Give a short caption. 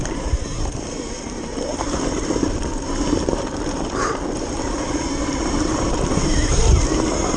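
Sur-Ron electric dirt bike riding over a snowy trail: a steady high motor whine over a rush of wind and tyre noise.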